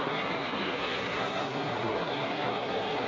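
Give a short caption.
Boeing 737-800 jet with CFM56-7B engines approaching to land.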